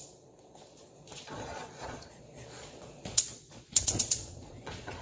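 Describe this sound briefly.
Gas stove burner's spark igniter ticking in short runs of rapid clicks.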